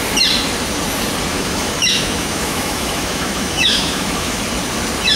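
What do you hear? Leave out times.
A small bird calling.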